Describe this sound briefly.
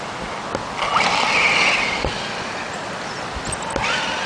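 Radio-controlled car driving over a gravel track.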